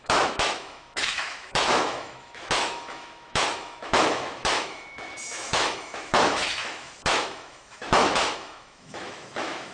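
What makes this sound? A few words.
pistol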